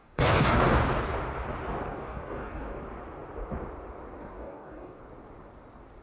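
An aerial firework shell bursting: one sharp boom just under half a second in, followed by a long rolling echo that fades over several seconds, with a fainter thump about three and a half seconds in.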